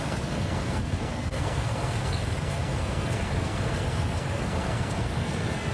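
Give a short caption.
Steady street traffic rumble, with faint voices mixed in.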